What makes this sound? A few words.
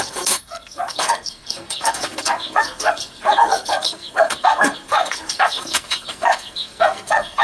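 steel rods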